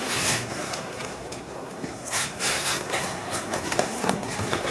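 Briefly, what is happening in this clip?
Paper scraps, cardstock strips and journaling cards being shuffled and slid over one another by hand: quiet rustling with a few light clicks and taps.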